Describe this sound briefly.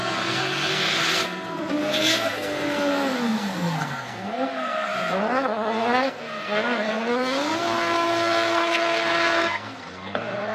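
Turbocharged Toyota 1JZ-GTE 2.5-litre straight-six in a Nissan Silvia S15 revving up and down again and again while drifting, with the tyres squealing.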